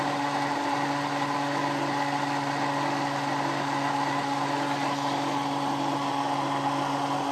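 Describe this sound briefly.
Electric blender motor running steadily while blending puppy food into mush.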